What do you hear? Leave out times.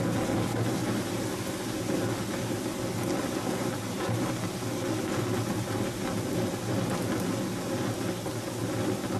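Popcorn burning in a drinking glass: the flames make a steady rushing noise with a few faint ticks. It slowly gets quieter as the fire dies down.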